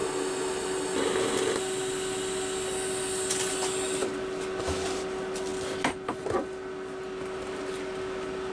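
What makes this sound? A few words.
welder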